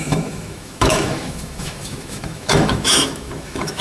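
Clicks and knocks from a bandsaw blade tooth setter as the blade is shifted in its jaws and the lever worked, a sharp knock about a second in and a louder pair near three seconds in.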